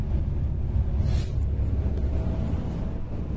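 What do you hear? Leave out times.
A warbling vehicle horn.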